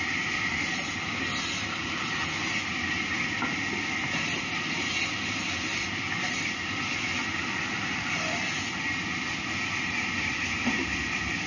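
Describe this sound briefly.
Large vertical bandsaw running, its blade hissing steadily through wooden planks, the noise swelling and easing as each piece is pushed through. A few sharp knocks of wood being handled.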